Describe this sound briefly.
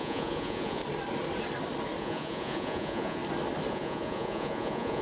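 Shredded cabbage and carrots frying in hot oil in a large wok.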